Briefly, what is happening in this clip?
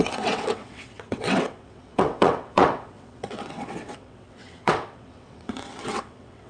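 Trowel scooping modified thin-set mortar out of a plastic bucket and spreading it on cement board: irregular scrapes with scattered sharp knocks.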